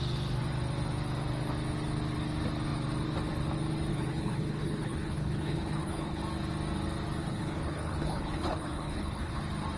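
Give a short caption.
A steady low machine hum, as of a motor running.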